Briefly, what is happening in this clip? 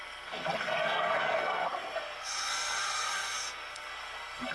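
Scuba breathing through a regulator underwater: a hiss on each inhalation.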